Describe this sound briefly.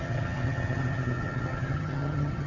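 2000 Polaris Magnum 325 ATV's single-cylinder four-stroke engine running as the quad rides along at low speed.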